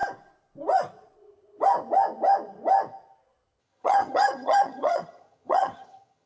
Park, Stary Sącz, Poland - (-194) Dog barking at night
Recording of a barking dog at night in a calm neighborhood.
województwo małopolskie, Polska, 16 November 2013